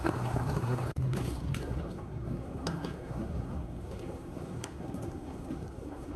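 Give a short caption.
Water boiling in a pot on the stove as thin noodles are stirred with tongs, with light taps against the pot.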